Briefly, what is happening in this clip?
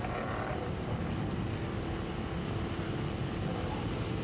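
Foam generator running steadily while fresh water is flushed through its wand to rinse out the foaming solution, a low even hum.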